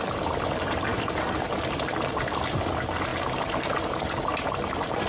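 A pot of beef ragu stew simmering on the stove: a steady bubbling with many small pops.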